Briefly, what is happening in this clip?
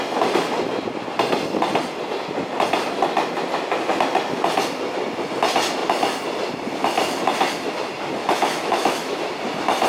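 A freight train of container flatcars, led by an EF64 electric locomotive, passing at speed through a station.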